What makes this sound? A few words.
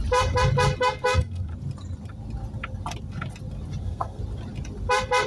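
car horn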